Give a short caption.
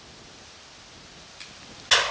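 Shotgun shots.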